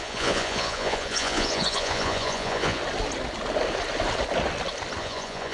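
Water sloshing and gurgling as an African wild dog swims through a river, with irregular small splashes.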